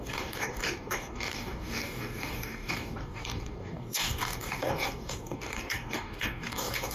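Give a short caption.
Close-miked biting and chewing of tanghulu: the hard sugar-glass candy shell cracks into many sharp crunches as the candied fruit is chewed.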